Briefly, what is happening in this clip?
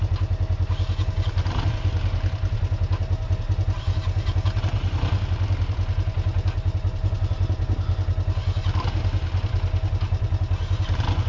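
Off-road buggy engine running steadily under way, heard from on board as a constant low rumble.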